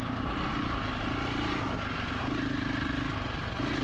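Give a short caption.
Enduro motorcycle engine heard up close from the rider's own bike, running without a break as the throttle is worked over rough trail, the revs rising and falling.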